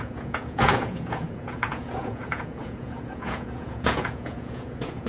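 Scattered light clicks and knocks of a carbon wing spar and the foam fuselage of an RC glider being handled and fitted together. The loudest come about half a second in and again about four seconds in.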